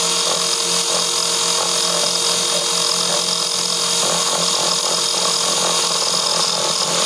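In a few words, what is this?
RC helicopter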